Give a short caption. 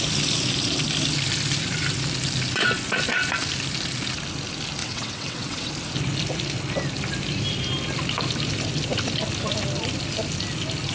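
Steady sizzling and bubbling of a pot boiling over a wood campfire, with the fire crackling.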